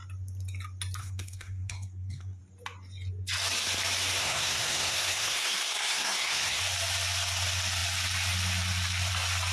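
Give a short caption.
A metal spatula scrapes and taps an aluminium kadai while whole spices (fennel seeds and a bay leaf) sizzle quietly in hot oil.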